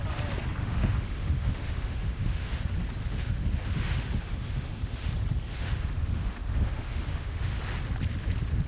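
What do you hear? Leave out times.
Wind buffeting the action-camera microphone, with choppy water slapping and splashing against the side of a jet ski and around a redfish held in the water alongside.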